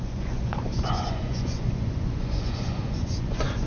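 Dry-erase marker writing on a whiteboard: faint scratchy strokes in a few short spells.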